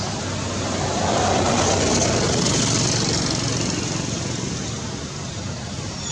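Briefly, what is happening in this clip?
Road traffic.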